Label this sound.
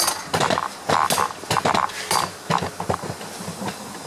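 knocks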